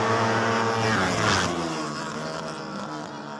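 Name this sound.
motorcycle engine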